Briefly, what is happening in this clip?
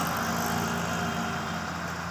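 ABG asphalt paver running steadily.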